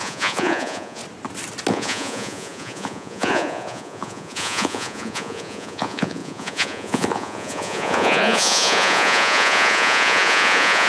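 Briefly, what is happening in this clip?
Tennis rallies on clay.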